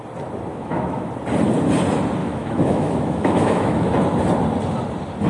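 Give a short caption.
Ship's cargo crane at work over a container hold.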